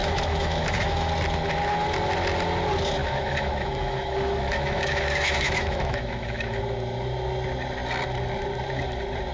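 Polaris RZR side-by-side's engine running steadily as it drives a rough dirt trail, heard from inside the cab, with scattered knocks and rattles from the chassis over the ground. The engine eases off a little about five and a half seconds in.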